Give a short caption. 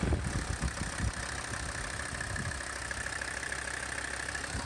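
Mercedes 300SD five-cylinder diesel engine idling steadily, with diesel knock throughout. The engine is being checked for air coming from the injector lines.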